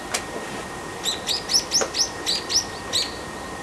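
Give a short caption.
A small bird chirping.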